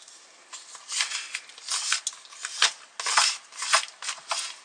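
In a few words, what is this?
foil pouch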